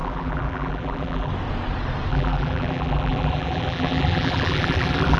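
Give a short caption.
Road traffic on a city street: cars driving past with a steady low rumble and tyre noise.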